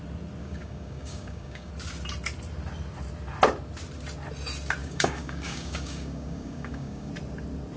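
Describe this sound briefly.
MMA-120S stick welder's arc striking short tack welds.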